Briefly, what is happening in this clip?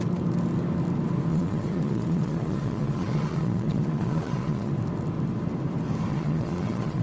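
Steady engine and tyre noise of a car being driven, heard from inside the cabin as a low, even hum.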